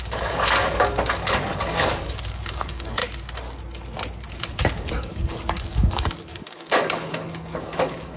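Canola oil cooking spray hissing in several bursts as it is sprayed into the firebox and cooking chamber of a steel offset smoker to season it, with a few sharp knocks in between.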